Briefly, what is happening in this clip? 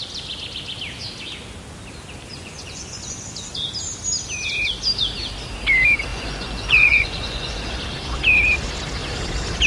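Wild birds calling and singing, a long run of short chirps and quick trills, over a faint low rumble.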